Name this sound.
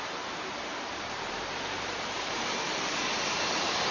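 trolleybus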